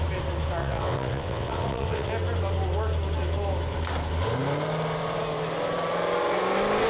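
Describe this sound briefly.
Race truck engine idling with a steady low rumble.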